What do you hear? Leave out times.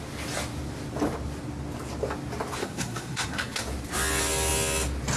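Electric dog-grooming clippers running with a steady hum.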